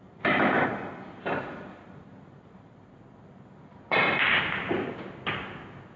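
Snooker balls clicking: two sharp knocks early on, then a cue striking the cue ball about three and a half seconds in, followed by a run of ball-on-ball clicks and cushion knocks, each ringing briefly.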